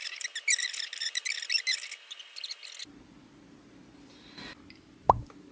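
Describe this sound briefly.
A voice on a video call pitched up into high, squeaky chipmunk-like chatter with its low end cut away.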